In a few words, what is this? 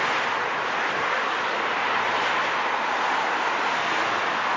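traffic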